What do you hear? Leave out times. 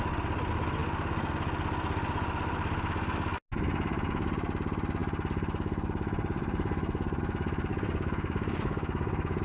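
Motor Sich motorcycle engine running steadily at low revs.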